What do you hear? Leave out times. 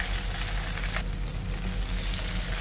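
Masala-stuffed okra sizzling in hot oil in a frying pan as the pieces are laid in with a spatula.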